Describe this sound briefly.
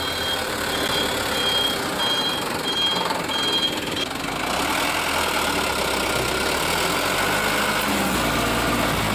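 Truck engine running steadily.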